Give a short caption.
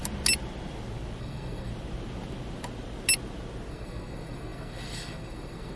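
Small Skoda's engine idling at about 800 rpm, heard from inside the car as a steady low hum. Three pairs of short sharp clicks come from the dash-mounted OBD display's button being tapped to step through its screens.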